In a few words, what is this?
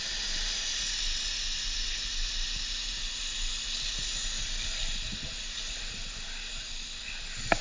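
background noise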